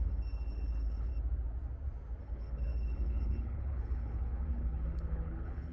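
Non-contact voltage tester sounding a high steady beep in spells of about a second, twice, as it detects line voltage at the air conditioner's contactor. Under it a steady low rumble.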